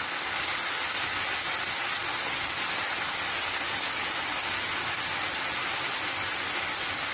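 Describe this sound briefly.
Cubed chicken breast sizzling in hot oil on sautéed onion in a non-stick frying pan, a steady hiss that slowly eases, while the chicken is partly cooked.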